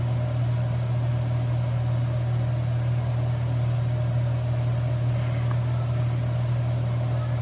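Steady low background hum, unchanging, with a fainter higher tone and a light hiss above it; nothing else stands out.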